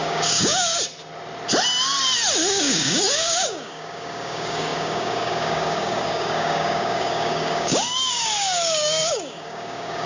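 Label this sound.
cut-off tool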